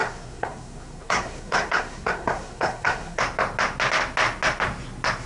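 Chalk tapping and clicking against a blackboard as a line of formula is written. A few separate taps come first, then a quick run of about five a second, which stops shortly before the end.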